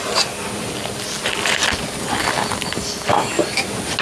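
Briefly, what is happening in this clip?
Knife cutting into the crisp flesh of a ripe bakke-type jackfruit: irregular short crunching clicks and snaps.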